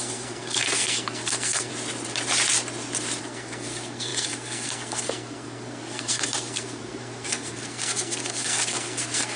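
Paper cards and tags rustling and sliding against each other as they are pulled from a paper pocket and handled, in short scattered rustles over a steady low hum.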